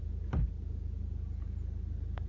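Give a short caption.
Steady low hum of the Audi TT's 2.0-litre turbocharged four-cylinder idling, heard from inside the cabin.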